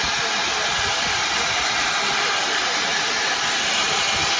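LMS Black 5 (Stanier Class 5 4-6-0) steam locomotive moving slowly, with a steady hiss of escaping steam from around its cylinders.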